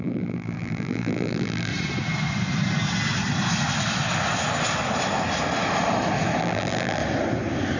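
Airbus A321 jet airliner's twin engines at takeoff power as it rolls and lifts off close by, a loud steady roar with a fan whine gliding down in pitch as it passes. The roar cuts off abruptly near the end, followed by a much fainter steady engine noise.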